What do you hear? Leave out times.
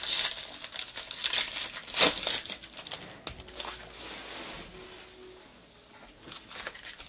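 Foil wrappers of Bowman baseball card packs crinkling and being torn open.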